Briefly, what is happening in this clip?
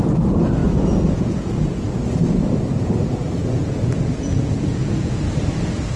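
Rain falling on and around a phone, heard through its wet microphone as a loud, uneven low rumble.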